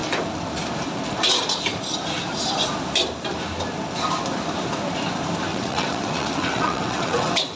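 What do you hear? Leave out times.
Commercial kitchen noise: a steady rumble from the gas range and extraction hood, with a metal ladle clinking and scraping in a steel pan of curry and a few sharp clanks.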